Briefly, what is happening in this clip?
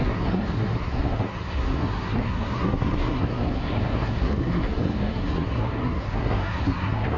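Wind noise on the microphone over the steady running of a Honda Twister 250's single-cylinder engine while the motorcycle is ridden along the road.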